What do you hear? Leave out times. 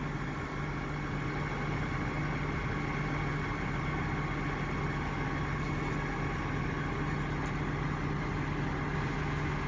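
A 2015 Claas Axion 920 tractor's six-cylinder diesel engine idling steadily.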